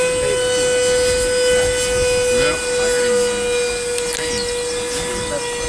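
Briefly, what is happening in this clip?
A radio-controlled model airplane's motor drones steadily in flight.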